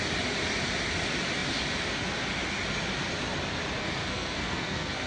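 Steady jet noise of a Lufthansa Airbus A380's four Rolls-Royce Trent 900 turbofans at taxi power as the airliner turns on the taxiway.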